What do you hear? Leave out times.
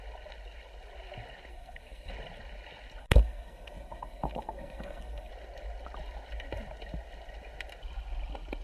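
Muffled underwater water sound picked up by a camera in its waterproof housing while snorkeling.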